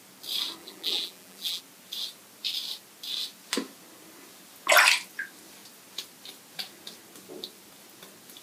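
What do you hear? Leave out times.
Merkur Progress adjustable double-edge safety razor, set at three and a half to four, scraping lathered stubble on a pass across the grain.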